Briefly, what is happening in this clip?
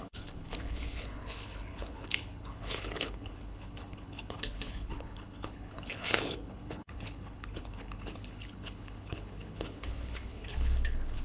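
Close-miked eating: biting and chewing, with many wet mouth clicks and smacks.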